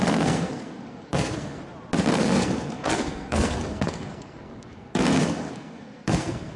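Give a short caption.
Daytime fireworks display.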